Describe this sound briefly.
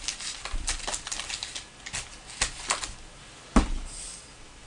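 A 2015-16 Panini Select basketball hobby box being opened by hand and its packs laid out on the table: rustling cardboard and pack wrappers, with many light clicks and taps and a few sharp knocks as packs are set down.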